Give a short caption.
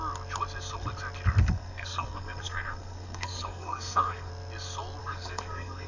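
Audiobook narration playing back sped up to 1.2x, indistinct and whispery, over a steady mains hum.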